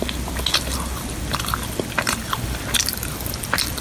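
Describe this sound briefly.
A Maltese dog chewing and nibbling a piece of crusty baked food held in a hand: faint, irregular crunching clicks.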